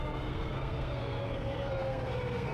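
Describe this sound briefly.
Energica Eva Ribelle RS electric motorcycle riding, its motor whine gliding in pitch and mostly falling slowly as the bike eases off, over a steady low road and wind rumble.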